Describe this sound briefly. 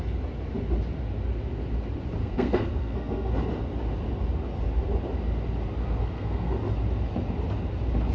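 JR E231-series electric train running along the track, heard from the driver's cab: a steady low rumble of wheels on rail.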